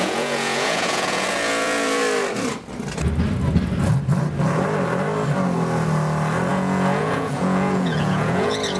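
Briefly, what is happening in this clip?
Drag cars doing burnouts, one after another.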